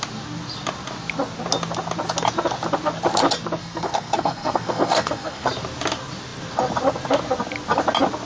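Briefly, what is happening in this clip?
A knife blade cutting and scraping at a hole in a tube mockup.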